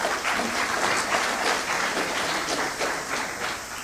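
Audience applauding steadily, a dense patter of many hands clapping that eases slightly near the end.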